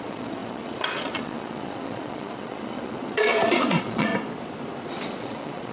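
Kitchen utensils knocking against a cooking pot: a single clink about a second in, then a short run of clattering knocks about three and a half seconds in.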